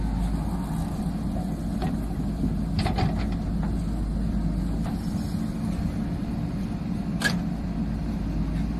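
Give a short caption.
Diesel engine of a JCB 3DX backhoe loader running steadily while the backhoe digs, with a few short knocks.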